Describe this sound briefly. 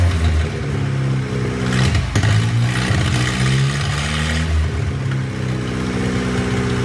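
The 1953 Land Rover Series 1's engine, running on the bare chassis and being revved by hand, its pitch rising and falling again and again.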